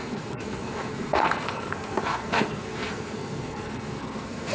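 Aerosol spray paint can hissing in several short bursts, with a sharp knock about a second in.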